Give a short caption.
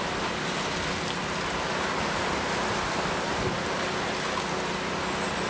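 The swollen DuPage River in flood, a steady rush of fast water.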